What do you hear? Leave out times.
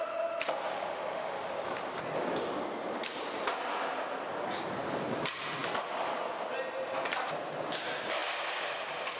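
Skateboard wheels rolling over a hard tiled floor, broken several times by sharp clacks of the board popping and landing during flatground tricks.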